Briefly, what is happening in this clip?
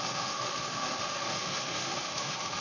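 Chicken wings sizzling in a hot carbon steel skillet set over a pellet grill's fire pot, with a steady hum from the grill's fan under the sizzle.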